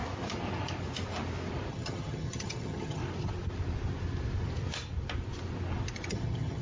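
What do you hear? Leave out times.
Click-type torque wrench ratcheting and clicking on the starter's mount bolts as they are torqued to 29 foot-pounds.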